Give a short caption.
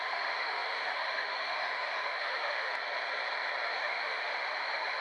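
Portable radio giving out a steady, loud hiss of static, with no voice coming through.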